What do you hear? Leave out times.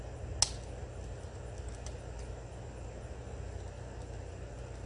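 Shot timer beeping to start a dry-fire run.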